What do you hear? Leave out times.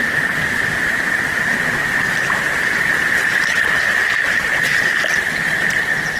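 Shallow mountain stream rushing and gurgling over rock and moss-covered stones, with small splashes throughout.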